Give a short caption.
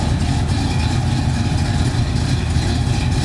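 Two 1969 Chevrolet Camaro Z28s idling together, their 302 cubic-inch small-block V8s running at a steady, even idle.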